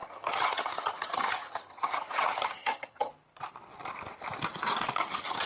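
Hands handling a cardboard toy box and knock-off plastic building bricks on a table: rustling with many small clicks, easing briefly a little past the middle.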